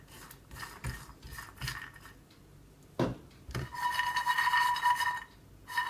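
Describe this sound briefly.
A silicone spatula scraping and stirring walnut pieces as they dry-toast in a nonstick frying pan, a series of short scrapes. After two knocks.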